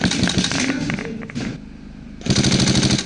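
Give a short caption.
Airsoft rifles firing rapid full-auto bursts.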